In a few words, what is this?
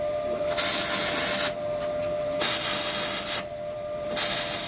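welding arc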